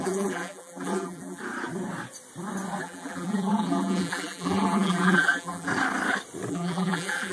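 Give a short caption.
American Eskimo dogs play-growling while they wrestle and tug, a steady run of short rough growls one after another.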